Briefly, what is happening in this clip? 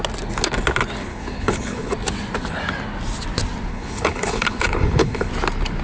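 Irregular sharp plastic clicks and knocks as the CVT intake air filter is worked loose from its plastic housing on a Can-Am Ryker, over a low steady background rumble.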